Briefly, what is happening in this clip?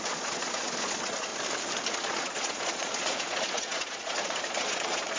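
Reaper-binder running while cutting and binding a cereal crop: a steady, busy mechanical clatter of the reciprocating cutter knife, reel, chains and linkages.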